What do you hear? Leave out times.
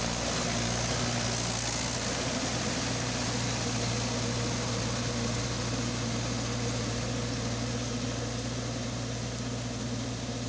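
Mahindra 575 XP Plus tractor's four-cylinder diesel engine running steadily under load while its rear rotavator churns through a flooded, muddy paddy field, a steady engine hum under a rushing wash of churned water and mud.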